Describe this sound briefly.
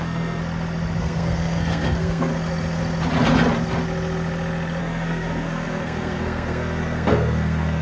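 2019 Bobcat S70 skid-steer loader's small three-cylinder Kubota diesel running steadily as the machine drives and works its bucket.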